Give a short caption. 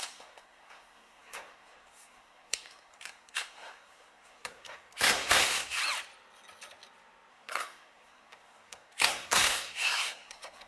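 A few light clicks and knocks of handling.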